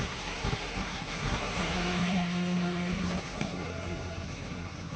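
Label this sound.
tractor engine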